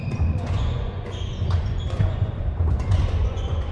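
Badminton play: rackets striking shuttlecocks in sharp cracks, several in quick succession, with short shoe squeaks on the court floor over a steady low rumble.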